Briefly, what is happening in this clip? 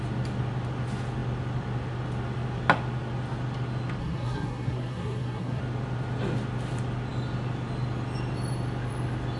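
Steady low machine hum.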